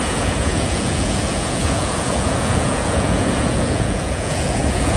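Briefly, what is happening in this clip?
Small waves breaking and washing up a sandy beach in foam.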